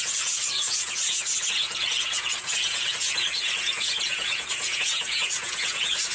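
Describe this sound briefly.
A flock of budgerigars chattering all at once: a dense, continuous, high-pitched twitter of many overlapping short chirps and warbles.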